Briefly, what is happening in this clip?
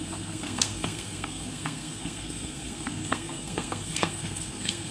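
Oiled fingers patting and pressing a stuffed maida-dough poli flat on a plastic sheet over a steel plate: soft, irregular taps and light slaps.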